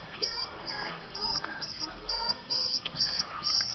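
Short, high-pitched chirps repeating evenly about two and a half times a second, with softer sliding squeaks lower down between them.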